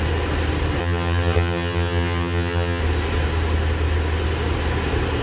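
Cessna 172's piston engine and propeller running steadily in flight, heard inside the cabin: a constant low hum under an even rushing noise.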